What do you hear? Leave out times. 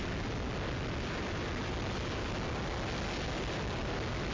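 RS-25 liquid-hydrogen/liquid-oxygen rocket engine E2063 firing at full run in a hot-fire test: a loud, steady, unbroken rushing rumble that runs from deep bass up to hiss.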